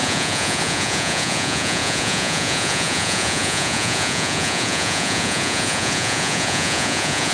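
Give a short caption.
Jute mill machinery running: a steady, dense mechanical noise with no pauses, as raw jute is fed into the processing machine. A faint high whistle comes and goes several times.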